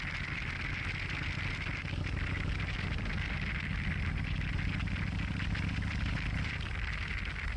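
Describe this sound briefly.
Motorcycle engine running under way, its note rising and falling with the throttle through a series of bends, over a steady rush of wind and road noise.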